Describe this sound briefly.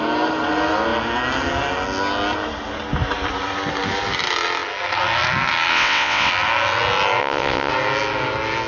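Several flat track racing motorcycles revving and accelerating round a dirt oval, their engine notes rising and falling as they go through the gears and the turns.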